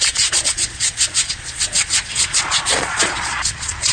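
Small wire brush scrubbing rust crust, loosened by a vinegar soak, off small metal hand-drill parts, in quick faint back-and-forth strokes, several a second.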